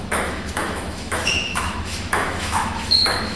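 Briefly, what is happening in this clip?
Table tennis rally.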